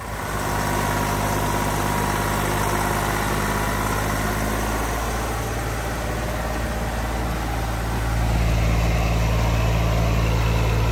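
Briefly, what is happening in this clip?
Tractor diesel engine (Eicher) running steadily under load while hauling a loaded trolley through deep mud.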